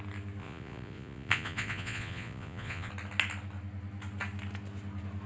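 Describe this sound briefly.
Scattered light clicks and taps, some in quick little clusters, over a steady low hum.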